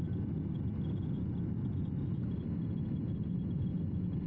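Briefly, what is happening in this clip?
Steady roar of a Boeing 737's jet engines and rushing air heard inside the cabin during the climb after takeoff: a deep, even rumble with a faint high whine above it.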